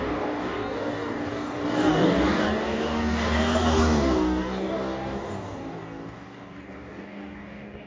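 Drag racing cars running loud at the starting line, then launching about one and a half seconds in. The engines climb in pitch as the cars accelerate, drop in pitch as they pass about three and a half to four and a half seconds in, and fade away down the track.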